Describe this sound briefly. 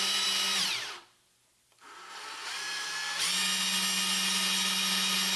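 18-volt cordless drill on its low-speed setting, driving an 11/64-inch cobalt bit into the steel of a rifle barrel through a dimpling jig to cut gas-block set-screw dimples.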